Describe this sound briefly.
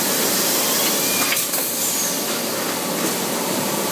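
Uniloy blow molding machine running: a loud, steady machine noise.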